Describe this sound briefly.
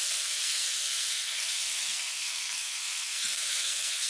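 Coated walleye fillets sizzling steadily as they pan-fry in oil in a skillet, with scattered clicks of metal tongs against the pan as they are turned.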